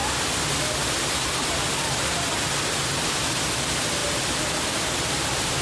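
Looking Glass Falls, a waterfall plunging off a rock ledge into its pool, making a steady rushing noise.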